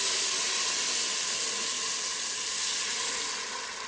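Blended chile sauce is poured through a mesh strainer into a hot pan of oil and sautéed onion, and it sizzles loudly. The sizzle dies down near the end.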